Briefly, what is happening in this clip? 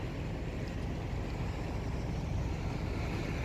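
Motorboat engine passing in the harbour.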